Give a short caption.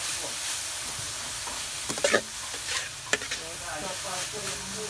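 Sliced lemongrass, chilies and garlic sizzling as they stir-fry in a wok, with a metal spatula scraping and clicking against the pan as it turns them over.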